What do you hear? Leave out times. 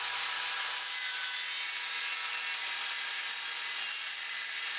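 Handheld Chicago Electric circular saw starting up and cutting through a wooden wine-barrel head: a steady motor whine over the rasp of the blade in the wood.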